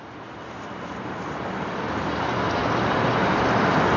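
A rushing noise that swells steadily louder.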